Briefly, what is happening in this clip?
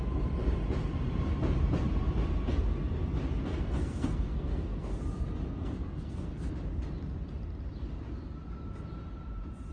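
R179 New York City subway train departing.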